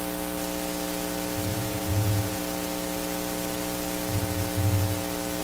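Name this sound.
electrical hum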